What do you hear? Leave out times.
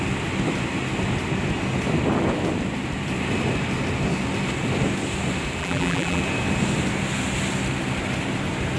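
Rough sea rushing and breaking against a moving ship's hull, with wind buffeting the microphone and the ship's steady low engine drone underneath.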